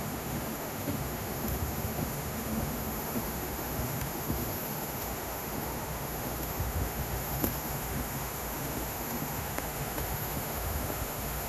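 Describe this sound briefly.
Small mountain creek cascading over rocks in a steady rush of water.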